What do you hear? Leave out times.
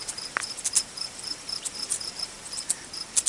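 Night chorus of crickets: a high, rapid, evenly pulsing chirp that runs on steadily, with a fainter lower pulsing call beneath it. Scattered sharp clicks stand out above it.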